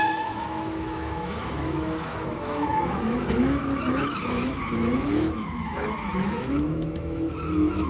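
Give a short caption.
A car doing donuts: the engine revs up and down over and over while the tyres squeal in long spins.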